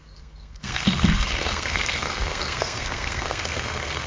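Water gushing steadily from an open pipe outlet into a concrete channel, a continuous rushing noise that starts about a second in.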